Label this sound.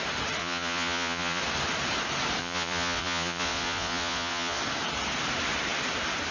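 rain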